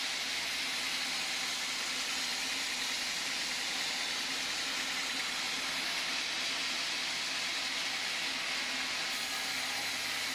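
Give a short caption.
Band sawmill running steadily, its vertical blade cutting lengthwise through a large log.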